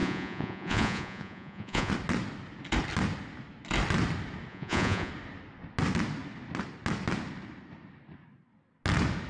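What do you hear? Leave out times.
Aerial fireworks display.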